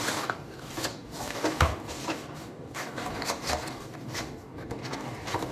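A small cardboard perfume box being handled and opened: light rustling and scraping of card and packaging, with a few sharper clicks and taps.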